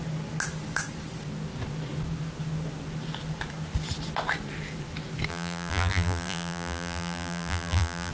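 Sharp clicks of hard plastic makeup packaging being handled: two loud ones about half a second in and two more near the middle as a heart-shaped highlighter compact is opened. Light taps and scrapes follow in the second half as a plastic spatula breaks up the pressed highlighter powder.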